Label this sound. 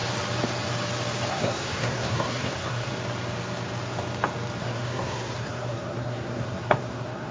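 frying pan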